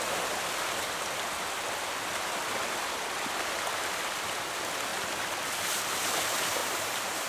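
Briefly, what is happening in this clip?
A dense crowd of tra catfish (pangasius) thrashing and splashing at the surface in a feeding frenzy as pellet feed is poured in: a steady churning splash with a few brief louder surges.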